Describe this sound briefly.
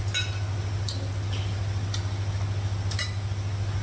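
Spoons and plates clinking now and then as people serve and eat from dishes, over a steady low hum.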